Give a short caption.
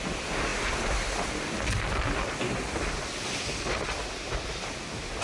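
Strong gusty wind blowing across the microphone and through trees, a rushing noise that swells and eases with the gusts.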